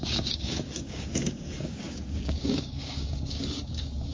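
Fillet knife cutting along a rockfish on a board, a string of short scrapes as the blade works through the flesh and along the bones.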